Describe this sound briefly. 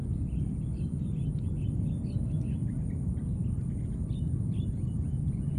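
Outdoor ambience.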